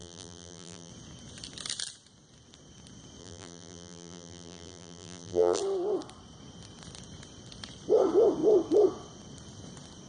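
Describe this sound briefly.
A dog barking in four short runs of quick barks.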